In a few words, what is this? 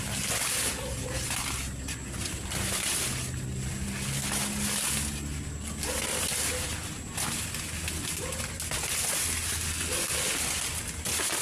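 corn leaves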